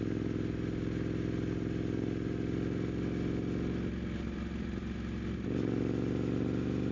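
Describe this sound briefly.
Triumph Scrambler 900's parallel-twin engine running under way, heard from the rider's seat, its note shifting with the throttle several times.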